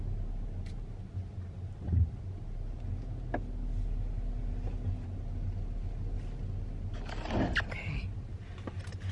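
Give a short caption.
Inside a car creeping forward at low speed: a steady low engine and road rumble.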